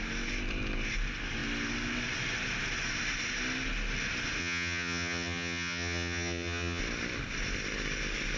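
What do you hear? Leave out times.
A 450 cc single-cylinder four-stroke dirt bike engine running under way, its pitch rising and falling repeatedly as the rider works the throttle and gears.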